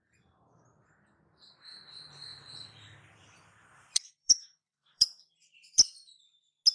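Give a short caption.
Lovebird singing a long ngekek, the rapid chattering trill prized for its duration.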